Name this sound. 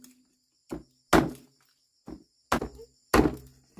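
thuds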